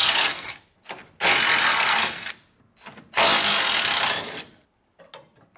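Cordless impact driver hammering out the bolts on the rear spring plate cap of a 1969 VW Bus, in three runs of about a second each. A few light metal clicks follow near the end.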